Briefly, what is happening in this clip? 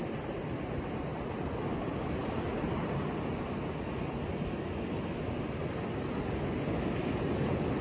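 Ocean surf washing onto a sandy beach.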